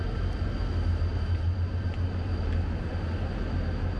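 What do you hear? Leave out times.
Loud, steady low rumble of a railway station hall, with several faint steady high-pitched whines above it and a few light footstep clicks on the stairs.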